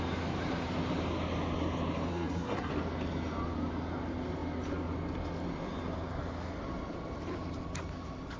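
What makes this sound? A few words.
engine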